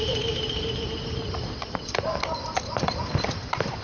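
A horse's hooves clip-clopping faintly and unevenly on hard ground, starting about halfway in.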